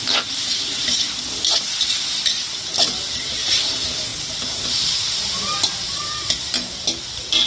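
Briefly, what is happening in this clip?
Beef chunks with onion and tomato sizzling in a hot metal wok while a spatula stirs them, scraping and clicking against the pan again and again.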